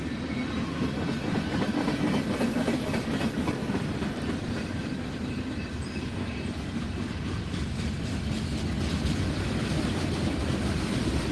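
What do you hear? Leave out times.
A CSX freight train of boxcars passing close by: a steady rumble of rolling cars, with the steel wheels clacking over the rail joints.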